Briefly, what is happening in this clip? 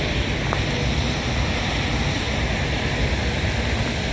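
Steady outdoor background hiss, like wind or distant rushing water, with a few faint brief sounds now and then.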